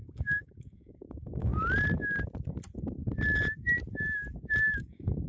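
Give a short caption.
A person whistling a string of short notes, most held at one pitch and a couple sliding upward.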